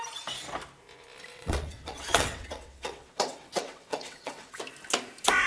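A brief pitched tone, then a run of sharp knocks and thunks, about two a second, with a low rumble under them for a second or so.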